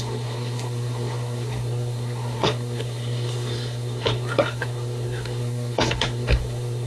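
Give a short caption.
A trim tool clicking and tapping against the adjustable coils of a Midland 78 Plus CB radio's circuit board, a handful of small sharp clicks over a steady low hum.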